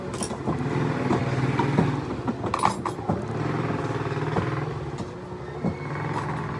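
An engine running, its low drone swelling and fading, with scattered light clicks and knocks.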